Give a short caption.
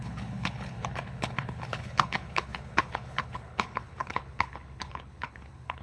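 Hoofbeats of a Tennessee Walking Horse gaiting on a hard path.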